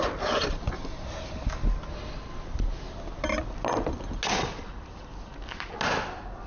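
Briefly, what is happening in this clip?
A rack of lamb being cut up on wood: about ten irregular, sharp chops and knocks of a knife and cleaver hacking through the meat and ribs onto a wooden cutting board and chopping stump, with some blade scraping on the wood.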